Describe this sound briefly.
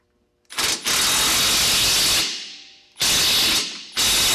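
Milwaukee cordless impact wrench driving front suspension bolts tight, with rapid hammering.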